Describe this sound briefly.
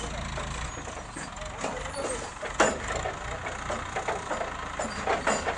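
A heavy diesel engine running at low speed.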